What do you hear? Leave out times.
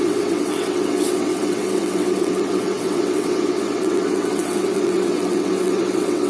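Industrial lockstitch sewing machine: its motor hums steadily.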